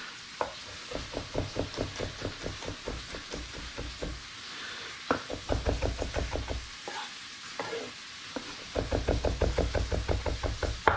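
Chef's knife mincing smashed garlic on a wooden cutting board: quick chops, about five or six a second, in three runs with two short pauses.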